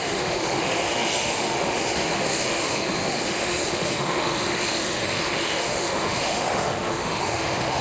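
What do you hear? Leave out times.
Sikorsky S-61 helicopter's turbine engines and rotor running steadily.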